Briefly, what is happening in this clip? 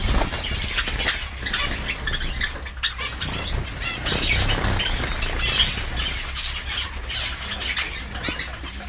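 A mixed flock of small aviary finches fluttering their wings and chirping: many quick wing flutters with short, high calls scattered throughout.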